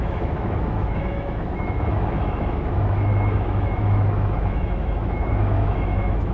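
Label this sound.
reverse alarm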